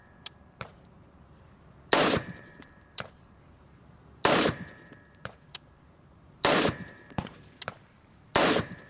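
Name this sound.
rifle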